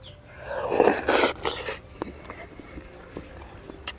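A person's loud, breathy exhale of a little over a second, about a second in: a reaction to the chili heat of the food. A few light clicks follow.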